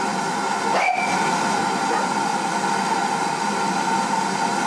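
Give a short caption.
Steam hissing steadily and loudly from GWR 4575-class 'Small Prairie' 2-6-2T tank locomotive no. 5526, heard close up on the engine.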